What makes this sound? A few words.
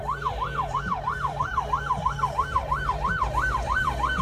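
siren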